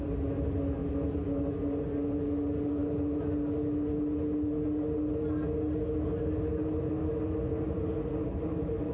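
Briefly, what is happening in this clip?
Trolleybus electric traction drive whining as the bus accelerates.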